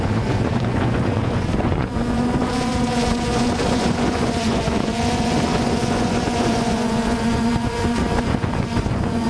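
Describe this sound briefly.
DJI Phantom 2 quadcopter's motors and propellers buzzing steadily in flight, with wind rushing over the microphone.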